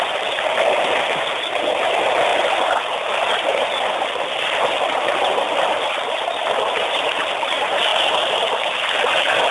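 Steady outdoor waterhole ambience: a continuous rushing, trickling noise like running water, with a few brief knocks.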